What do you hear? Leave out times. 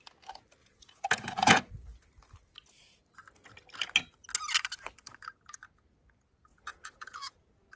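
Intermittent crunching and rustling handling noises with scattered clicks, rising into several short louder bursts.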